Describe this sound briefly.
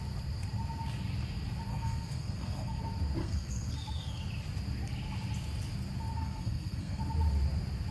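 Outdoor daytime ambience.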